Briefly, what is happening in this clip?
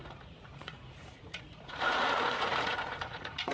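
River snails being washed by hand in an aluminium basin of water.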